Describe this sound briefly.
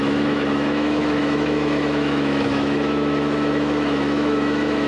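John Deere compact tractor engine running at a steady speed while it works a pile of gravel.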